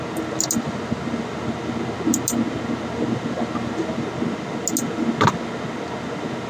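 Computer mouse clicking: three quick press-and-release double clicks about two seconds apart, then a single louder click with a low knock about five and a half seconds in.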